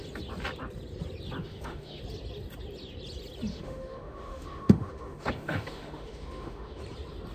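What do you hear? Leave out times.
Birds chirping faintly against a quiet outdoor background, with scattered sharp clicks and knocks of wooden branches being bent and tied into a dome frame.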